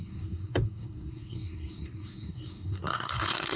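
A tarot deck being shuffled by hand: a single click about a second in, then a riffle of the cards near the end, the loudest sound here. A steady high insect buzz runs underneath.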